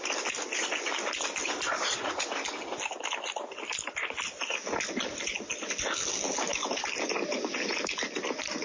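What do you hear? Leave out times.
Close-miked eating sounds: a hand squishing and mixing rice with curry on a steel plate, with wet chewing and smacking. Many small clicks and crackles run on without a break.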